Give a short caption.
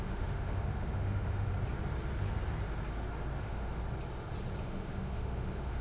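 Transperth city bus 3306 heard from the front seat inside the cabin: engine and road noise make a steady low drone.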